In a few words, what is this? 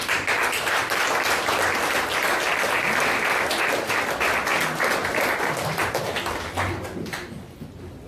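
audience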